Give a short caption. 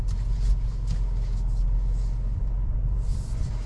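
Toyota Fortuner's 2.7-litre naturally aspirated petrol four-cylinder and road noise while driving: a steady low rumble, with a few brief sharp knocks from the car going over the road.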